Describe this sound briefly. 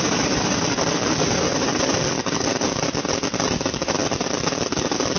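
Fireworks going off.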